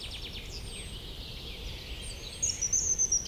Unnamed Road, Forbach, Deutschland - Rote Lache - Black Forest, morning birds
Black Forest morning atmosphere, birds